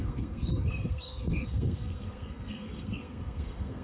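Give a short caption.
Honeybees buzzing in flight around an opened hive, a steady faint hum.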